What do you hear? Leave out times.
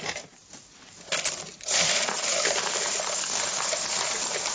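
Silver coins poured out of a metal-clad casket into a wooden tray: a few separate clinks.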